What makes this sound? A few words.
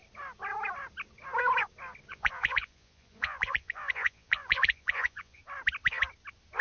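quail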